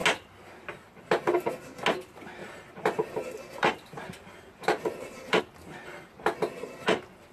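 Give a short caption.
A clog-maker's paradou, a long hinged bench knife, shaving a wooden clog blank.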